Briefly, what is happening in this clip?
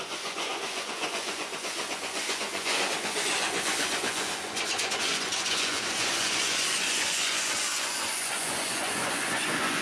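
FS Gr 740 2-8-0 steam locomotive pulling a train, its exhaust beats coming in a rapid, even run and growing steadily louder as it approaches.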